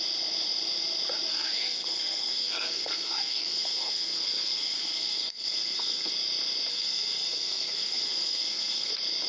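Steady chorus of night insects chirring, with a single sharp click a little past halfway through.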